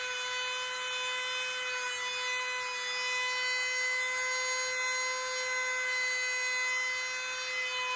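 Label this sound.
power tool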